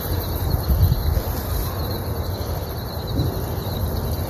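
Steady, high insect chirring, a fine even pulsing, over a low rumble.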